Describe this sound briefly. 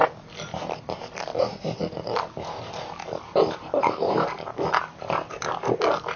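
A French bulldog eating noodles from a bowl: slurping and chewing, a run of irregular wet smacks and clicks.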